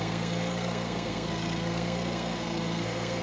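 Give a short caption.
Arc welding on an irrigation pivot's steel pipe: the arc's continuous crackle and sputter over a steady low hum, with a few short runs of sharp ticks.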